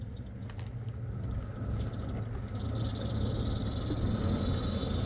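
Off-road vehicle's engine running under load in low-range four-wheel drive as it climbs a sandy trail, getting gradually louder, with a steady high whine joining in about halfway through.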